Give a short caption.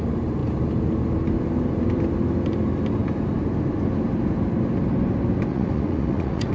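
Steady road and engine rumble of a car on the move, heard from inside its cabin.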